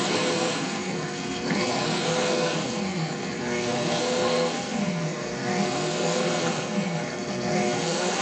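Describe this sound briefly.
WantJoin commercial blender, closed in its sound-guard cover, running its smoothie program on fruit and ice. The motor starts at once and keeps running.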